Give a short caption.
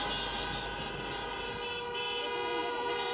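Many car horns sounding at once, held and overlapping in a continuous chorus of steady tones at different pitches, with engine noise underneath: drivers honking in protest as they drive through a motorway toll plaza.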